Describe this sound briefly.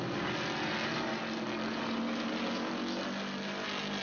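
A pack of pickup race trucks running at racing speed, several engines together in a loud, steady drone that swells a little as the trucks pass.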